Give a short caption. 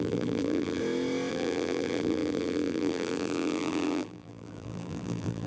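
Engine of a small Chevy S-10 drag pickup revving hard.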